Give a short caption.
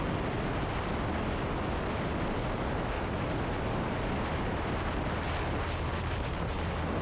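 Yamaha motorcycle cruising at road speed, heard from the rider's camera: a steady low engine drone mixed with heavy wind noise on the microphone and tyre noise.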